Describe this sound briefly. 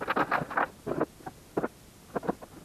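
Sped-up handling noise from hi-fi and studio equipment and cables being taken apart and moved.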